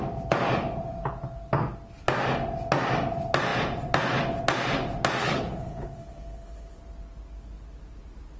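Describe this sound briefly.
Soft-faced plastic hammer driving a new universal joint into its yoke.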